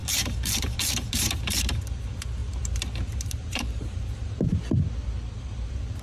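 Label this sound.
ratchet wrench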